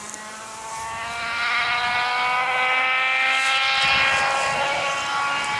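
Rally car engine accelerating hard, its pitch climbing steadily as it draws nearer and grows louder, loudest about halfway through.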